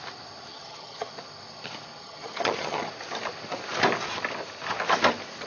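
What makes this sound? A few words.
insects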